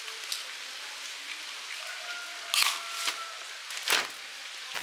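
Steady hiss of heavy rain, broken by a few sharp knocks about halfway through and again near the end.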